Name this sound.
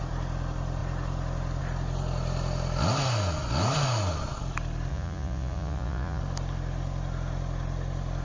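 motorcycle engine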